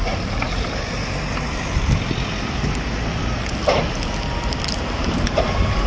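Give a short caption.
Articulated city bus pulling away and passing close by.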